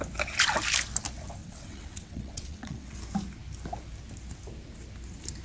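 Broken sea ice and snow crunching under hands and bare feet as a swimmer climbs out of an ice hole and walks over the ice blocks. A cluster of sharper crunches comes about half a second in, then fainter scattered crunches and small knocks.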